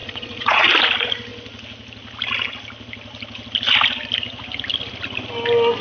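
Pabda catfish thrashing in a seine net in shallow pond water, with water trickling and splashing and two sharper splashes, about half a second in and about three and a half seconds in.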